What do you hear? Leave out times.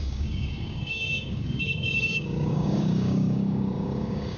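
Several motorcycles riding past one after another in a steady procession, their engines running at cruising speed and rising and falling as each passes.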